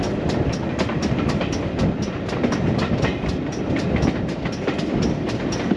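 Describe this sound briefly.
Passenger train running along the line, heard from aboard a coach.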